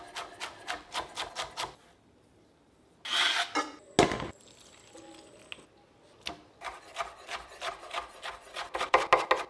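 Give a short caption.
Kitchen prep sounds.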